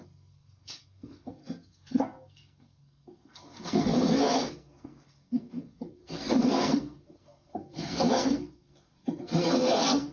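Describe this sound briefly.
Spokeshave cutting along the corner of an oak board held in a bench vise.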